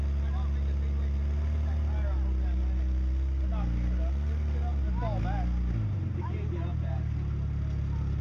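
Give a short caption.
Jeep Cherokee XJ engine running under load as it crawls up a rock ledge.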